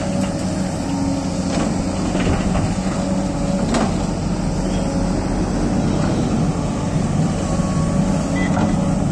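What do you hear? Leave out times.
SANY crawler excavator's diesel engine running steadily, with a whine that wavers up and down as the hydraulics work the arm. A few sharp knocks come as the bucket digs into soil and dumps it into a dump truck's bed.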